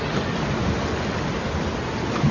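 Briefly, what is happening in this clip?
Steady rushing background noise.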